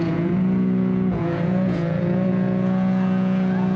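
BMW M3 engine running hard and loud as the car drives, heard from inside the cabin; its note holds fairly steady, with a brief dip about a second in.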